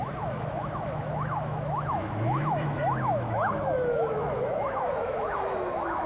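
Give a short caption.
Emergency vehicle siren on a fast yelp.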